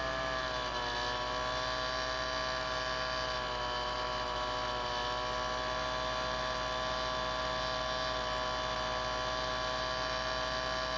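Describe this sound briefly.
Engine of a small aircraft running steadily, heard through a camera mounted on board, a constant whine over a low rush of air.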